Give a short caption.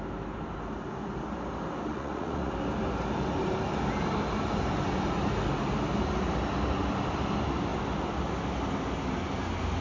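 A Zurich tram approaches and passes on street track.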